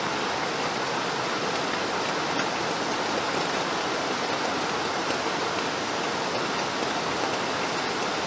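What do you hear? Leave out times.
Steady rain falling, an even unbroken hiss with no single drops or other events standing out.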